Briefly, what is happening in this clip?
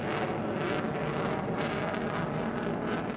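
Lockheed Martin F-22 Raptor's twin Pratt & Whitney F119 turbofans, a loud continuous jet noise as the fighter manoeuvres in flight, with wind noise on the microphone.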